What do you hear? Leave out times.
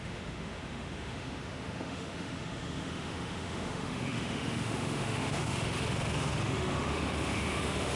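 Road traffic.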